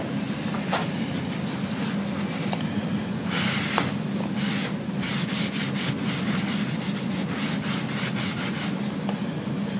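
Cloth towel rubbing back and forth over a wet painted panel, wiping permanent marker off with graffiti cleaner. It starts about three and a half seconds in as quick hissy strokes, about two or three a second.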